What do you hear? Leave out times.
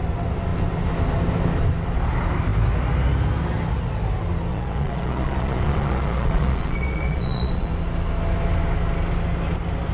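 Double-decker bus engine and drivetrain heard from the upper deck as the bus pulls away from a stop and accelerates, with a whine that rises and falls through the gear changes.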